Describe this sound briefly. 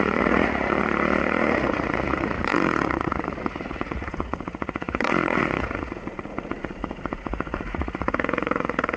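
Yamaha YFZ450 quad's single-cylinder four-stroke engine revving up and down under riding load, easing off briefly a couple of times.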